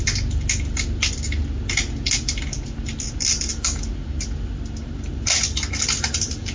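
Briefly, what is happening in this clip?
Foil wrapper of a Pokémon trading-card booster pack crinkling in irregular sharp crackles as fingers pick and pull at it. The pack is pretty tough and does not tear open.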